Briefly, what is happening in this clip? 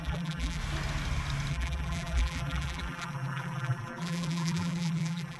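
Lada Niva 1.7's four-cylinder petrol engine running steadily under load as the 4x4 works through mud and snow.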